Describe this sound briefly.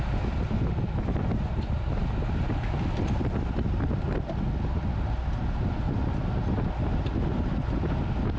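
Steady wind rush buffeting the camera's microphone on a road bicycle moving at race speed.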